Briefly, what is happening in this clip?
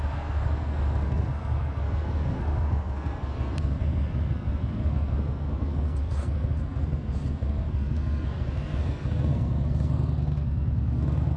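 Road traffic passing close by: a steady low rumble of cars and trucks driving past.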